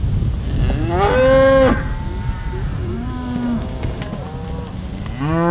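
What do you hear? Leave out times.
Cows and calves mooing and calling at feeding time.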